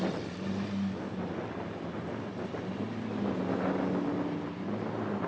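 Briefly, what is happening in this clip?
Lamborghini Aventador V12 and McLaren 650S twin-turbo V8 supercar engines, loud.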